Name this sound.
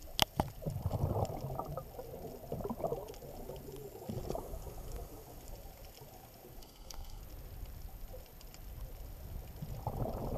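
scuba bubbles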